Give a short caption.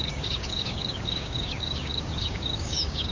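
Many small birds chirping in quick, falling notes over a steady high-pitched whine.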